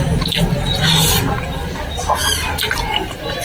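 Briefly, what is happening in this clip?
A man eating biryani with his hand: faint wet chewing and soft clicks of mouth and fingers.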